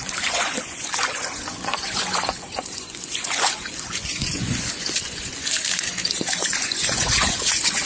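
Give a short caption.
Water trickling and sloshing, with many small clicks and a few low thuds from handling a wet cast net and a bucket.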